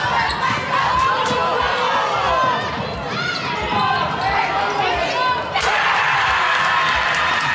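A basketball dribbled on a hardwood gym floor amid game action, with many short high squeaks from sneakers on the court. Players and spectators call out, and the crowd noise swells about five and a half seconds in.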